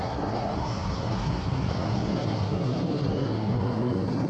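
Jet noise from Korea Aerospace T-50B jets, single-engine turbofan trainers, flying overhead in formation: a loud, steady rushing noise that holds without a break.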